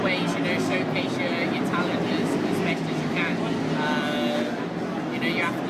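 A man's voice speaking, over a steady low background hum of a busy room.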